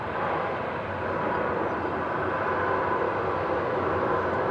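Boeing 787-9 jet engines at taxi power, a steady rushing hum over a low rumble that grows slowly louder as the airliner rolls toward the listener.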